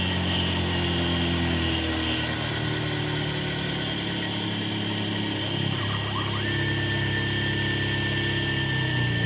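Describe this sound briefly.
X2 mini mill under CNC control running a surfacing pass, its quarter-inch end mill cutting graphite-impregnated nylon.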